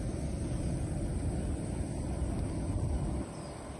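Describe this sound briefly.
Wind buffeting the microphone while riding a bicycle along a road.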